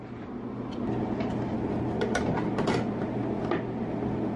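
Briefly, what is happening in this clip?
Clear plastic parts of a pet water fountain clicking and knocking as they are fitted together.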